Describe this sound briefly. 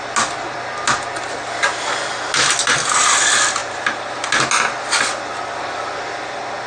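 Light plastic clicks and taps from prying out a laptop's fan power connector and handling the motherboard and its parts, about a dozen spread irregularly.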